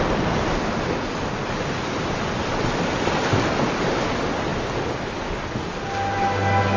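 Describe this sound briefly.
Sea surf washing in, a steady rushing hiss that slowly eases off.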